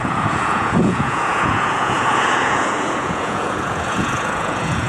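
Airbus A320 jet engines on the landing roll-out: a steady, even rushing noise heard from behind the aircraft, with some low wind gusts on the microphone beneath it.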